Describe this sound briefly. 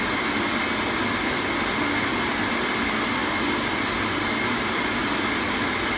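Steady, even background hiss with a faint high whine running through it, like a fan or other machine running in the room.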